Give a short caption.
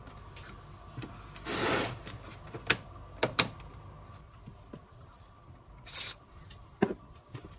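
Short hisses of aerosol contact cleaner sprayed into the radio cassette's band switch, with rapid clicking as the switch is worked back and forth to clean its contacts.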